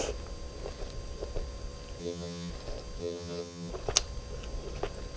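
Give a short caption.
Close-miked mouth sounds of chewing a mouthful of chicken biryani rice.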